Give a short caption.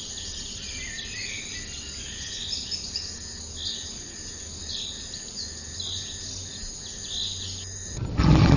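Forest stream running over rocks with birds chirping.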